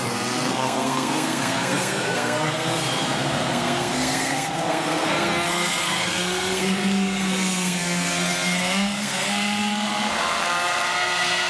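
Several motorcycles, a dirt bike among them, revving and pulling away as a group. Their engine notes overlap and rise and fall in pitch, with one engine held at steady revs for a few seconds past the middle.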